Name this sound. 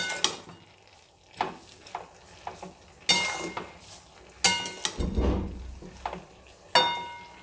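spatula and pan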